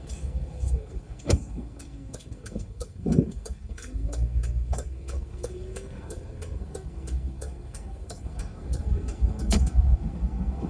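Car turn-signal indicator ticking evenly, about four ticks a second, over the low rumble of the car, and stopping near the end.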